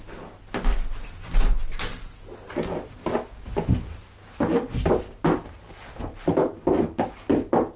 Sound effects > Objects / House appliances
People interaction noise - 4
A series of me recording multiple takes in a medium sized bedroom to fake a crowd. Clapping/talking and more atypical applause types and noises, at different positions in the room. Here interacting with different objects and stuff. Recorded with a Rode NT5 XY pair (next to the wall) and a Tascam FR-AV2. Kind of cringe by itself and unprocessed. But with multiple takes mixed it can fake a crowd. You will find most of the takes in the pack.